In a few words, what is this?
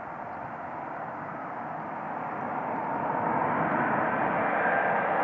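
jet airliner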